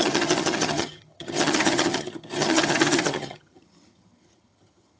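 Electric sewing machine stitching through voile net curtain fabric in three short runs of rapid, even needle strokes, with brief pauses between them, then stopping about three seconds in.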